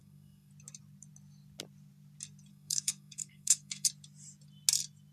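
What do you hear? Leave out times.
Small plastic building bricks and toy wheels clicking and tapping as they are picked up, set down and pressed together.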